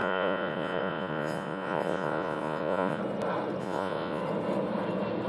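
Airplane engine noise: a steady rushing drone with a faint whine.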